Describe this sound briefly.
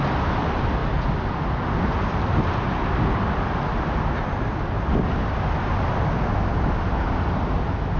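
Rainy city street: a steady hiss of rain and traffic noise, with a deep rumble underneath.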